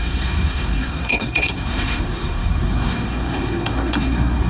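Metal spreading knife clinking against hard surfaces at a crepe griddle: a quick cluster of four or five sharp, ringing clinks about a second in, then a couple of lighter clicks near the end.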